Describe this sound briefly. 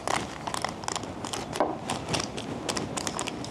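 Small plastic packet of star-shaped slime sprinkles crinkling and crackling as it is opened and shaken out, with many irregular small clicks throughout.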